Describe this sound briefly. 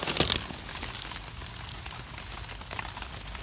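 Rustling and crinkling of wet leaf litter and rain gear as hands pick mushrooms and trim them with a knife.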